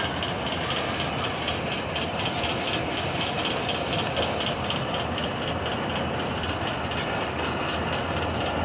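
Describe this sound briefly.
Pak Business Express passenger train running along the track: a steady rumble of coach wheels on the rails.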